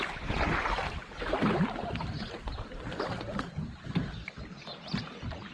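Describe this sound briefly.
Sea-Doo personal watercraft out on the water.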